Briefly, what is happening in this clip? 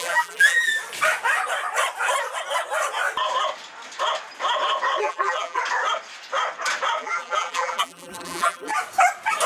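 A chorus of many caged dogs barking.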